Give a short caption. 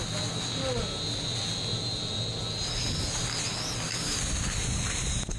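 Skis sliding and scraping on snow with wind rumbling on a helmet-mounted camera's microphone, and faint voices in the background.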